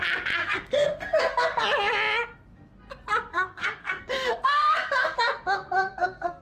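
A man and a woman laughing out loud together: a continuous burst of laughter, a brief pause about two and a half seconds in, then a run of quick, rhythmic laughs about five a second.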